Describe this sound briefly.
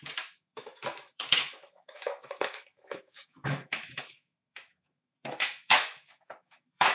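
Hands handling a tin box of hockey cards, its lid lifted off and set down and the tin and its contents shifted about. The result is strings of sharp clicks and knocks in quick clusters, with short pauses between them.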